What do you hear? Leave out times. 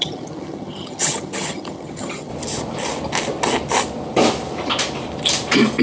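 Close-up eating sounds: shrimp being peeled by hand and chewed.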